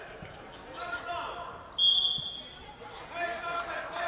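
A referee's whistle: one short, shrill blast about halfway through, stopping play as a player goes down, with players' and spectators' voices around it.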